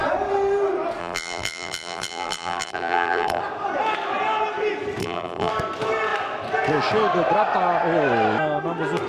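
Kickboxing fight audio: voices shouting over the bout, with sharp thuds of strikes landing. A short run of quick, high ringing pulses comes about one and a half seconds in.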